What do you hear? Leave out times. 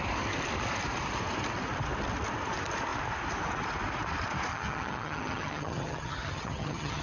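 Wind rushing over the microphone of a camera moving along a road, with road and traffic noise underneath.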